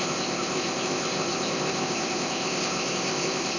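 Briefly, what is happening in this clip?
A steady electrical hum made of a few held tones over a faint hiss.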